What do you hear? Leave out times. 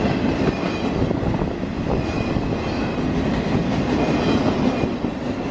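Freight train of flatcars carrying wind turbine blades rolling past close by: a steady rumble of wheels on rail with repeated clicking over the rail joints. A faint high squeal from the wheels comes and goes.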